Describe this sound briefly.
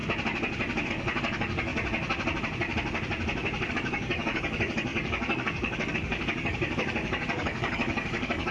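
Ship's diesel engine running steadily during undocking, a constant drone with many steady tones.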